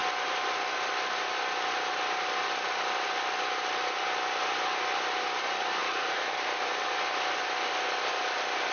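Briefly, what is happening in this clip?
Portable generator engine running steadily: a loud, even drone with a constant hum.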